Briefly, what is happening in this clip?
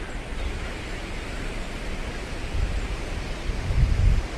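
Steady outdoor rushing hiss.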